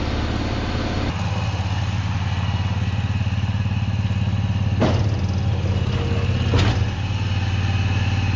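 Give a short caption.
Ride-on zero-turn mower's engine running as it is driven up the ramp onto an aluminium trailer, with sharp metal clanks from the ramp and deck a few times.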